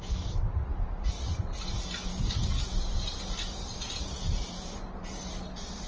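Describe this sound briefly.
Aerosol spray-paint can hissing in bursts as paint goes onto a freight wagon.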